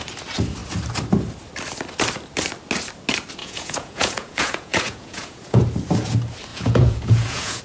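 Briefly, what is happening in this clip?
A deck of tarot cards shuffled by hand: a long run of quick papery flicks and taps.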